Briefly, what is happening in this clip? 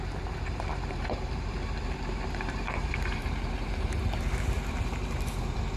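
Heavy-duty dual-rear-wheel pickup truck's engine idling steadily, with a couple of short clicks over it.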